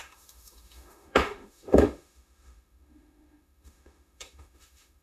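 Two sharp knocks about half a second apart, a second in, as craft things are set down on the table, then faint handling of paper and card as a patterned paper mat is laid onto a glued card layer and pressed down, with a small click about halfway through.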